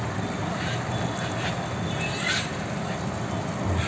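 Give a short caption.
Short animal cries, several times over.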